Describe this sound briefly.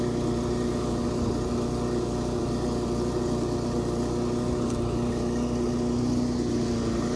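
Homemade push mower with an 8.5 hp Briggs & Stratton pressure-washer engine running steadily while mowing. Its note wavers slightly a few times as it is pushed through the grass.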